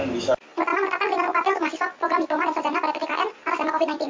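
Speech only: a voice talking quickly, after a short break in the sound about half a second in.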